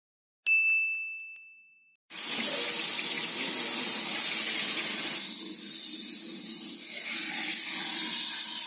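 A single bright chime about half a second in, ringing out and fading over about a second and a half, followed by a steady hiss that runs on to the end.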